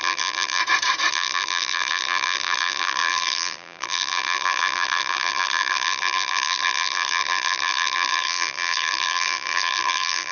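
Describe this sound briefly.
A 420J2 stainless kitchen knife being ground on the coarse side of an aluminium oxide sharpening stone.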